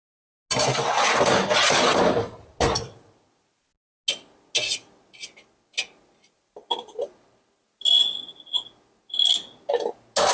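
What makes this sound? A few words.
lab glassware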